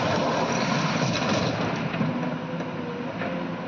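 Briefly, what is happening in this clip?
SANY hydraulic excavator's diesel engine running under load as its bucket digs through blasted quarry rock.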